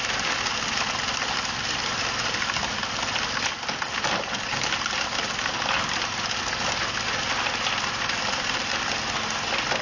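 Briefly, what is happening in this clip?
Fishing boat's engine running steadily under a dense hiss of water spray and splashing, with scattered knocks on the deck.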